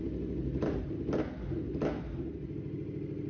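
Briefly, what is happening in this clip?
Yamaha R7's 689 cc parallel-twin engine through an N1 Project full-system exhaust.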